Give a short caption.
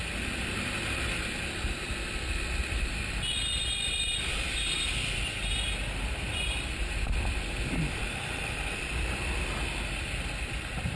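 Motorcycle riding through slow city traffic: a steady rumble of engine, tyres and wind.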